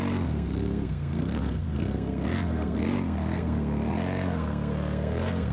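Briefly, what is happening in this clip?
Several ATV engines revving up and down at once, their pitches rising and falling constantly.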